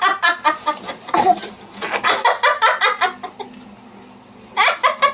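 Comic chicken-like clucking in three bursts of quick pitched pulses, about eight a second, aimed at making the listeners laugh.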